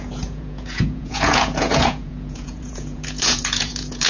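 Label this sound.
foil wrapper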